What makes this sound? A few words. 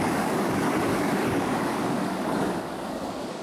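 train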